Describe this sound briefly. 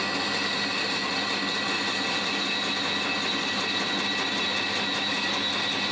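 Bandsaw running steadily with a whine while a piece of buffalo horn is fed slowly through the blade.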